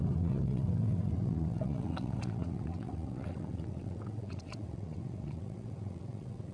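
A motor vehicle's engine running low and steady, fading gradually away. A few faint clicks come in the middle.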